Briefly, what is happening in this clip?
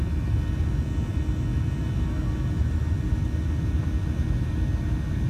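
Steady low roar of a Boeing 737-700's CFM56-7B turbofan engines heard inside the passenger cabin during the climb after takeoff.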